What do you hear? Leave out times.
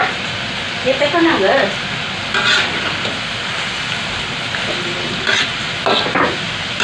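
Diced potatoes deep-frying in oil in a wok, a steady sizzle, with a spatula stirring and knocking against the wok several times.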